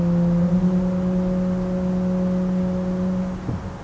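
1885 Hilborne L. Roosevelt pipe organ holding a quiet, sustained chord of plain, almost pure tones, its lowest note changing about a second in. The chord is released shortly before the end, leaving church reverberation.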